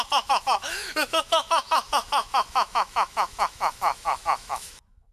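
A young man laughing hard in a long run of quick "ha" bursts, about five a second, each dropping in pitch, stopping a little before the end.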